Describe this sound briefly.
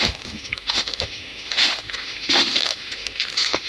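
Footsteps crunching through dry leaf litter on a forest trail.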